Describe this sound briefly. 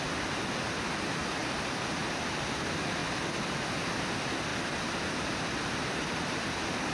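Brooks Falls, a wide river waterfall, rushing steadily: a constant, even wash of falling white water with no breaks.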